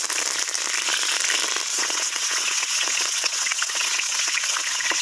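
Fresh curry leaves sizzling and spluttering in hot sesame oil in a large wok: a dense, steady crackle of many tiny pops.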